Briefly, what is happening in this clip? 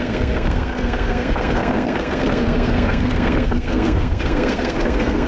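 Mountain bike rolling fast down a dirt singletrack: a steady rush of tyre noise, bike rattle and wind on the handlebar-mounted camera, with a few small knocks from the trail.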